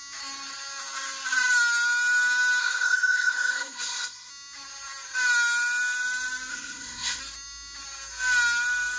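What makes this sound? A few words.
DC motor drill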